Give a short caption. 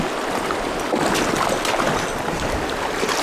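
Shallow river running over rocks in a riffle, a steady rushing wash, with scattered short clicks and knocks through it.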